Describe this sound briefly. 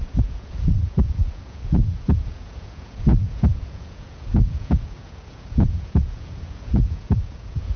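Amplified heartbeat.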